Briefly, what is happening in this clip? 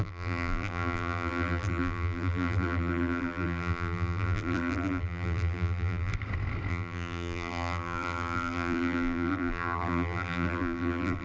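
Motocross bike's engine running hard, its pitch rising and falling again and again as the throttle is worked over the track, close up from the bike itself, with scattered sharp knocks.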